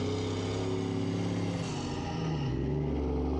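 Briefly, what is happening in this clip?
Mack semi truck's diesel engine pulling the truck along the road, heard from just behind the cab. The engine's pitch climbs.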